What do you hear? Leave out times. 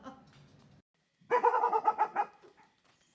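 Dog barking in very rapid-fire bursts, the staccato 'sprinkler bark'.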